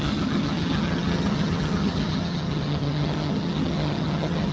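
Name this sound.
freight train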